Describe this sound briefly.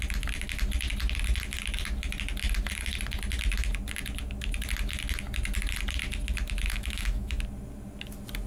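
Typing on a jris65 65% mechanical keyboard fitted with Cherry MX Black linear switches, a polycarbonate plate with Poron plate foam, and GMK Retro Muted keycaps.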